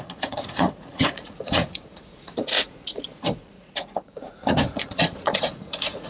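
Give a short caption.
Screws being backed out of an alarm panel circuit board's mountings in a metal cabinet.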